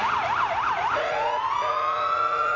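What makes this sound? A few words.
siren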